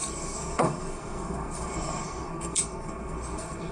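A butane refill hiss cuts off at the start as the can comes off the lighter's valve, followed by small handling sounds: a sharp click under a second in and a fainter tick about two seconds later from the metal lighter and its parts.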